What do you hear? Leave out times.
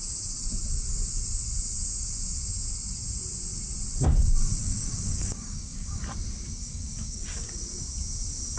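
Steady high-pitched drone of insects.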